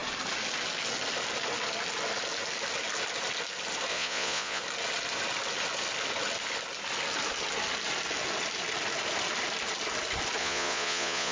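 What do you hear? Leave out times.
Hot spring water pouring and splashing into a stone bathing pool.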